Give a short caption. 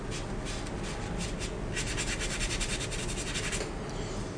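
Ink-loaded paintbrush scratching faintly across paper in short, irregular strokes.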